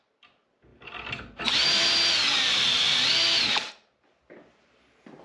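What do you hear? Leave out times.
Cordless DeWalt 20V Max drill boring through a cabinet-hardware jig's guide into a wooden cabinet door.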